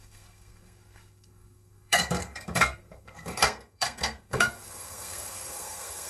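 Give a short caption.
Dishes and cutlery clinking in a kitchen sink during washing-up.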